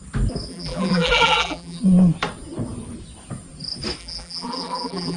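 Goats bleating: two wavering bleats about a second and about four and a half seconds in, with a short, loud low call between them. Insects chirp in an even pulse of about four to five a second under the bleats.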